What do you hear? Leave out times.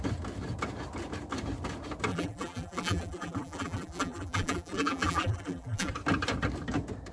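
A bolt being undone from the plastic trim under a car's steering column: irregular clicking and rattling of a hand tool on the fastener and the trim panel.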